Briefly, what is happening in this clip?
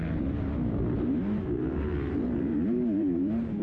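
Kawasaki KX250F 250cc single-cylinder four-stroke motocross bike racing, heard from on board, its engine pitch climbing and dropping again and again as the throttle is opened and closed and the rider shifts gears.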